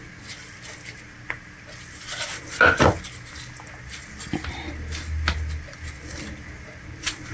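Gloved hands setting a cardboard cake circle onto a Frostform base plate and sliding it into place: light scrapes and taps, with a sharp knock and a smaller second one about two and a half seconds in.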